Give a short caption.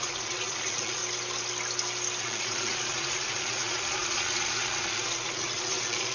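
Aquarium filter running: a steady trickle of moving water with a constant low hum.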